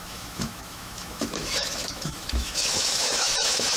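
Hands handling small squishy toys and their packaging: a few light taps and clicks, then a stretch of rustling and crinkling that starts about three seconds in.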